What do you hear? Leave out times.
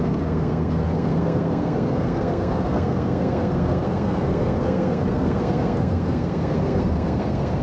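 2015 Subaru WRX's turbocharged flat-four engine heard from inside the cabin, pulling hard under full throttle with its pitch slowly climbing.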